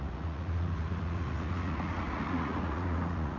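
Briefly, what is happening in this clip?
Street traffic.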